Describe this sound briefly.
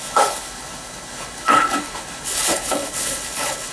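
Knocks and clatters of a small toy block and cardboard tubes being handled on a tube-and-box apparatus.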